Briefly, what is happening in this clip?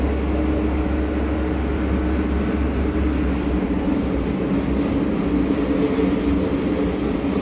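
Buenos Aires Subte Line E subway train running, a steady rumble with a low hum that shifts slightly in pitch.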